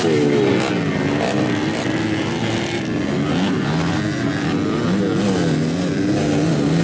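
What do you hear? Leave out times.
Several small-displacement motocross bikes (modified two-stroke 116cc and four-stroke 125cc) racing, their engines overlapping and revving up and down in pitch as the riders open and shut the throttle over the jumps.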